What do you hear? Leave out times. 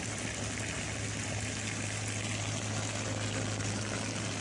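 Water running and splashing over rocks in a small mountain stream and waterfall, steady throughout. Beneath it is a low steady hum.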